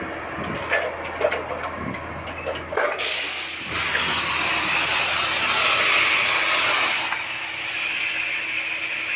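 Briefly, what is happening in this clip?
Concrete batching plant running.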